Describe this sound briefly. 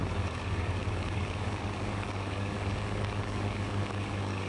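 Multirotor drone's electric motors and propellers buzzing steadily, recorded by its onboard camera, with small shifts in pitch as it manoeuvres.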